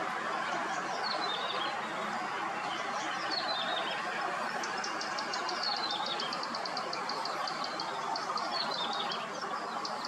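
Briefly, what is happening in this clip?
Wild birds calling over a steady outdoor hum.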